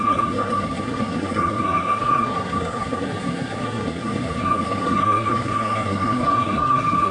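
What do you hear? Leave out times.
Narrow-gauge park railway train running, heard from an open wagon: a steady rumble of wheels on the rails.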